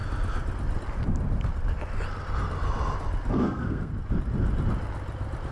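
Motorcycle engine running as the bike is ridden slowly at walking pace, a steady low rumble.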